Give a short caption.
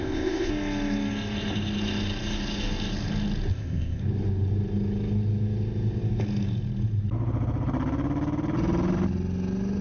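LS3 V8 engine of an RCR Ferrari 330 P4 replica race car driving on the road, its revs climbing and dropping back several times as it accelerates through the gears.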